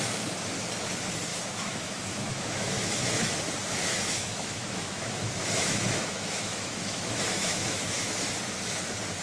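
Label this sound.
bow wave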